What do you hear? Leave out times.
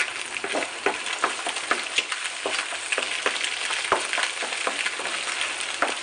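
Eggs sizzling in a non-stick frying pan while a wooden spatula breaks them up and stirs them, with frequent irregular clicks and scrapes of the wood against the pan over the steady hiss.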